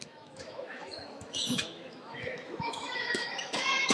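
Handball bouncing and thudding on the sports hall floor as play restarts, with scattered short knocks and footfalls, a brief squeak-like burst about one and a half seconds in, and faint voices near the end.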